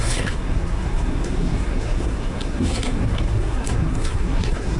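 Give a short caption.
Close-up eating sounds: chewing and lip-smacking as boiled duck and rice are eaten by hand, with scattered short clicks and snaps, over a steady low hum.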